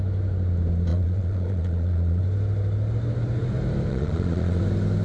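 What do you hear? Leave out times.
1970 Chevy C50 dump truck's engine pulling away through the gears, heard from inside the cab.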